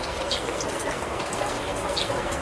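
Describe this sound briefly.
Small birds chirping now and then in short high calls over a steady outdoor hiss.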